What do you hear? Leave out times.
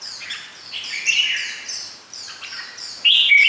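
Red-whiskered bulbul singing.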